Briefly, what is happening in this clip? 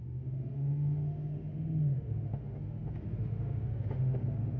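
Car engine and road noise heard from the moving car.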